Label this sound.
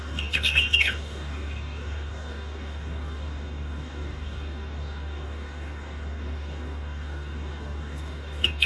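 bulbul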